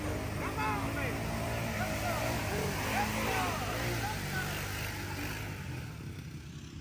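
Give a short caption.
ATV engines running: a close engine's steady low rumble under a quad revving up and down as it churns through a deep mud hole, with its pitch rising and falling.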